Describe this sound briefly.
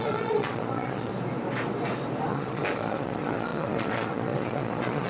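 A baby's voice.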